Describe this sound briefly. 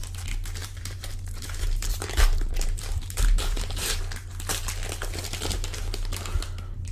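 A 2017-18 Panini Prizm Fast Break box and a card pack's wrapper being torn open by hand: a run of tearing and crinkling of cardboard and plastic.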